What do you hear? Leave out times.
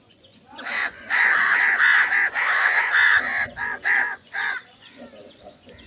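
A flock of house crows cawing while squabbling over food.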